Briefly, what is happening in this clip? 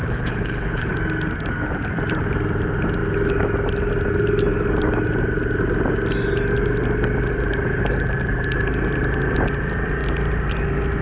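Yamaha XV400 Virago's air-cooled V-twin engine running steadily at cruising speed, with a rush of wind and wet-road tyre noise and scattered light ticks.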